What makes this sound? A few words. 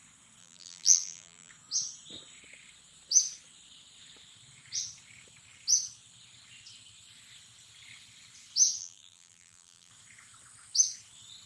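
bird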